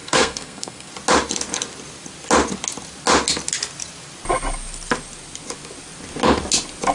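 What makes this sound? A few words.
craft knife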